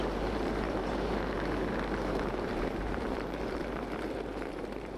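Steady din of railway station ambience: a dense, noisy mix over a constant low hum, slowly fading out over the last couple of seconds.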